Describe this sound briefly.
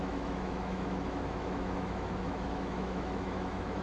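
Mexico City Tren Ligero light-rail train running, heard from inside the driver's cab: a steady rumble of wheels on rail with a constant hum of motors and equipment.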